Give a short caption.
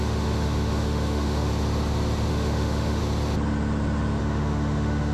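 Cessna 182's six-cylinder piston engine and propeller droning steadily in cruise.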